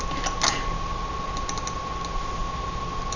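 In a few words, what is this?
computer mouse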